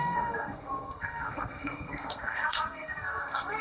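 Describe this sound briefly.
A cat meowing, faint, several drawn-out meows that rise and fall in pitch.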